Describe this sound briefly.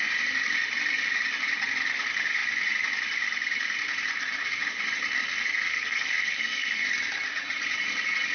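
Handheld power drill with a half-inch bit enlarging pilot holes in a metal differential mounting bracket. A few handling knocks and clicks come first.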